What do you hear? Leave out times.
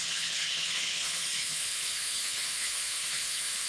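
Electric angle grinder running continuously against a steel dump truck body, grinding paint off the metal; its whine sags in pitch each time it is pressed in and recovers as the pressure eases.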